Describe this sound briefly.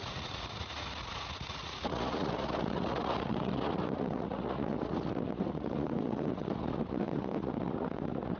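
Falcon 9 first-stage booster's Merlin engines heard through the onboard feed.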